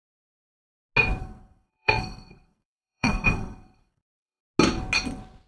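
Small amber glass bottles and a glass dome clinking and knocking as they are set down on a wooden log slice: six short clinks with a brief ring, two single ones and then two pairs.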